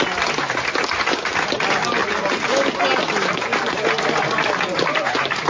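A small audience applauding: many irregular hand claps throughout, with voices talking underneath.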